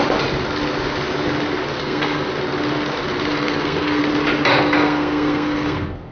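Coffee stirrer stick bundling machine running, a steady hum from its mechanism with intermittent clicks and knocks as it works. The sound briefly drops out a little after six seconds in.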